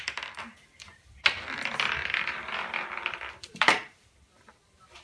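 A small hard toy ball clattering and skittering across a hardwood floor as a cat bats it, with quick ticking clicks, then a longer stretch of scuffling paws, and a sharp knock about three and a half seconds in.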